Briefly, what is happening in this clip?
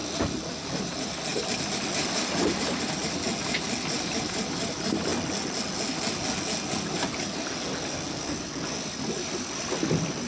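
Steady wind and water noise on an open boat at sea, with scattered knocks and thumps.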